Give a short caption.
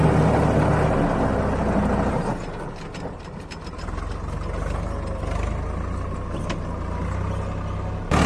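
Swaraj 855 FE tractor's diesel engine running steadily under load as it pulls a PTO-driven rotavator through the soil.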